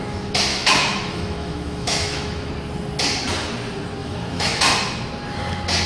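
Footsteps of someone walking on a hard floor: soft hissy shoe scuffs about once a second, over a steady low hum.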